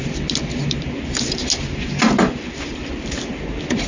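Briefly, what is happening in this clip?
Small clicks, rattles and knocks of hand work on the throttle body of a Honda CR-V engine, as wiring-harness connectors and small coolant hoses are handled and fitted.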